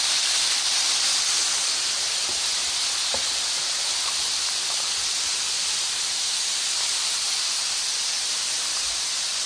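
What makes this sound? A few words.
waterfall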